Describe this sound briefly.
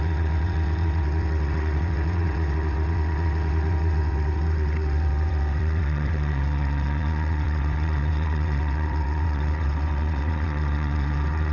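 Engine and pusher propeller of a weight-shift microlight trike running steadily and loudly in flight.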